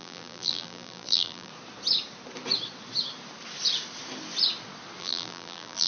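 A bird repeating short, high chirps, nearly two a second, faint over quiet garden background.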